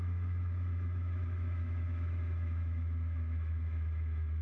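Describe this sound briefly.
Motorcycle engine running at a steady cruise, with wind rushing over the microphone.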